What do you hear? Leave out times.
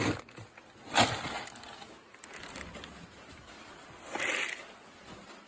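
Plastic scoop digging into pelleted horse feed and pouring the pellets into a plastic bucket: repeated short scrapes and rustling pours.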